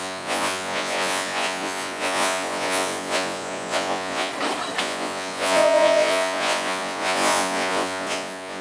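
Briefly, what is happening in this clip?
Sri Lankan diesel multiple unit's carriages rolling past, wheels clicking over the rail joints.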